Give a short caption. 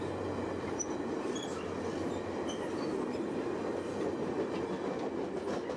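Stainless-steel passenger cars of VIA Rail train 2 rolling past at speed: a steady loud rumble of steel wheels on the rails, dotted with brief high-pitched chirps from the wheels.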